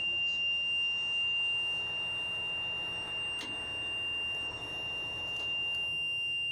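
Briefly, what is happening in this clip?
Fire truck engine running with a steady, high-pitched warning buzzer sounding over it in the cab.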